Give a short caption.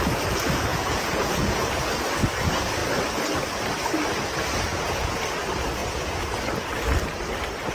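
Water rushing and lapping, with wind buffeting the microphone in a few low gusts.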